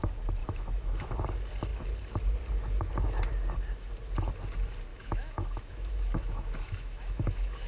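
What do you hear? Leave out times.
Water splashing and slapping against the rotomolded polyethylene hull and outriggers of a Hobie Tandem Island sailing trimaran under way, with wind buffeting the microphone.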